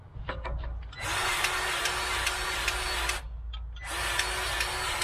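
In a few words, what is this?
grease gun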